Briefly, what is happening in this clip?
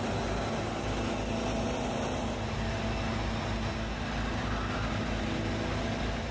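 A truck-mounted concrete pump's engine runs steadily to drive the hydraulics while its 70-meter, six-section boom moves. It makes a continuous low drone with several steady tones that shift in pitch now and then.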